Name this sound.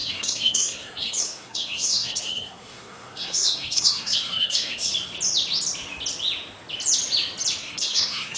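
songbird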